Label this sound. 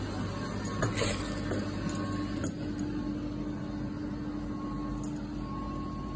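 knocks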